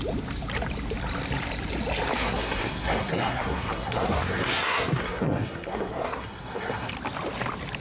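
River water lapping and sloshing against a plastic basin held at the surface, with scattered small knocks. A brief louder splash comes about five seconds in.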